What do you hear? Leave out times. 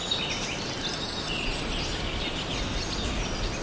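Wind rushing steadily through a barley field, with swallows chirping in scattered bursts.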